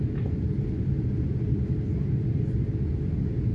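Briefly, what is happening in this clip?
Steady low rumble of engine and airflow noise inside the cabin of a Boeing 787 Dreamliner airliner during its descent.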